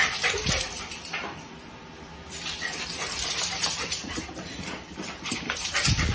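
A dog's claws clicking and skittering on a hardwood floor as it runs and spins, with a low thump near the end.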